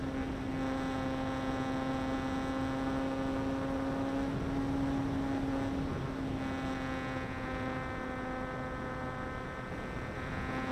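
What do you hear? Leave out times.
Electric motor and propeller of a ParkZone Stinson Reliant RC plane running steadily in flight, heard through an onboard camera, with wind rushing over the airframe.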